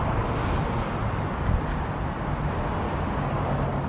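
Road traffic on a street: vehicles running past in a steady rumble, with a low engine hum coming in near the end.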